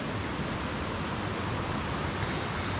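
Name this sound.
rapids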